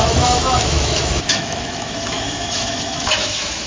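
Breakfast-shop kitchen work: a steady low rumble that drops off abruptly about a second in, then a quieter background with a few sharp clinks and knocks.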